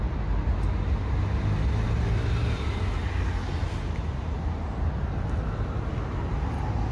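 Steady rumble of road traffic, with one vehicle's sound falling slowly in pitch as it passes by.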